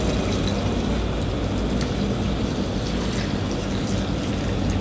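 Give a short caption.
Clear liquid poured steadily into a glass jar packed with soap paste, filling it to the brim: diluting the paste to make liquid soap.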